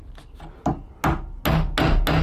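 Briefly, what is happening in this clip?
Ball-pein hammer tapping a punch to put alignment marks on a cast steam-boiler clack valve held in a vice: about a dozen sharp metal-on-metal taps in irregular groups.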